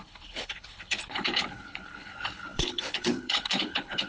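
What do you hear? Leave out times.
Irregular metallic clinks and knocks of spanners and steel parts as the tines of a seed drill are loosened and shifted along the frame bar to reset the row spacing from 9 to 12 inches.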